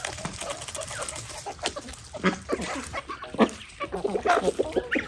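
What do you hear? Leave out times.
A flock of domestic ducks quacking loudly.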